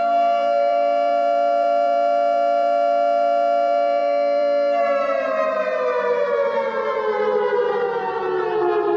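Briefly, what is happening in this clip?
Civil-defence-style siren wailing. It winds up from nothing to a steady held chord of tones.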